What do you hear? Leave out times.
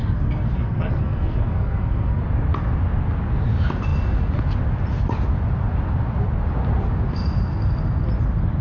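Tennis balls being struck by racquets and bouncing on a hard court.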